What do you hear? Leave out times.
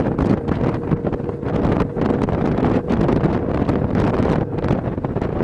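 Wind buffeting the microphone of a camera on a moving cruiser-style motorcycle, over the steady running of its engine at a constant cruising speed.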